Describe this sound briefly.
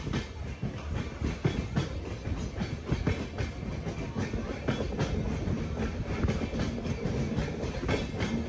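Passenger train coach running along the track: a steady low rumble with irregular sharp clicks of the wheels over rail joints.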